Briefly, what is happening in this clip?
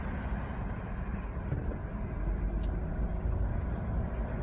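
Steady low rumble of road and engine noise heard from inside a moving car, with a faint engine tone rising in pitch a few times as the traffic accelerates.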